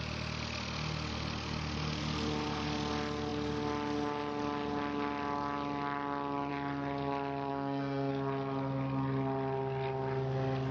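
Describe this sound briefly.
Single-engine piston propeller airplane at full takeoff power, lifting off and climbing away.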